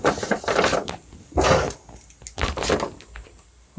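A sheet of printed paper rustling and crinkling as it is handled, in a few short bursts.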